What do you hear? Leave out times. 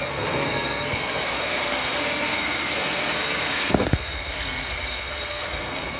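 Electric motor and gearbox of a reactor's agitator drive running steadily on a water trial, a continuous mechanical hum.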